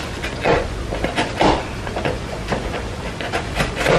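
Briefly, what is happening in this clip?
Hands carefully working open a small cardboard box: scattered sharp taps and knocks of fingers and the box.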